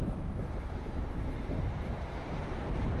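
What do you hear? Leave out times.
Wind buffeting the microphone: a loud, steady low rumble, with the noise of road vehicles mixed in that swells now and then.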